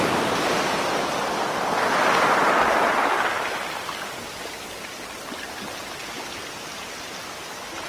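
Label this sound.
ocean waves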